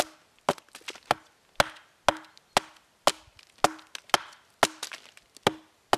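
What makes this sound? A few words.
hatchet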